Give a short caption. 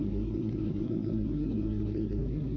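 Kawasaki Z900's inline-four engine idling steadily.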